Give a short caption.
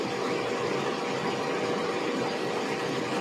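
Steady background hiss with a faint constant hum, the noise floor of a voice-over microphone, with no other sound.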